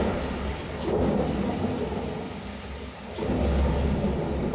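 Heavy rain and rolling thunder from a Dolby Atmos demo trailer, played through a Sennheiser Ambeo soundbar and picked up by a microphone in the room. Deep rumbles swell about a second in and again a little past three seconds, over a steady wash of rain.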